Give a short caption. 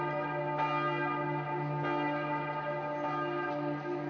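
A single tower bell swinging full-circle in its belfry, its clapper striking at a steady, even pace so that the ringing never dies away between strokes.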